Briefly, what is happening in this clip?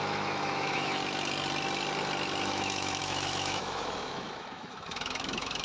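Massey Ferguson 1035 DI tractor's three-cylinder diesel engine running steadily while working loose soil, its pitch rising and falling slightly.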